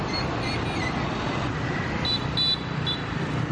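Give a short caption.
Dense rush-hour street traffic, mostly motorbikes and scooters with buses and trucks, making a steady engine drone.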